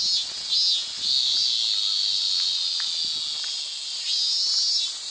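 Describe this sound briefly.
Cicadas buzzing in the trees.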